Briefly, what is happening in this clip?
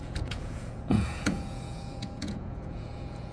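Hands handling wires and small tools inside an opened dryer cabinet: scattered light clicks, rustles and soft knocks.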